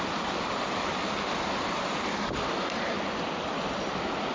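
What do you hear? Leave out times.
Steady rush of flowing water, an even hiss that does not change.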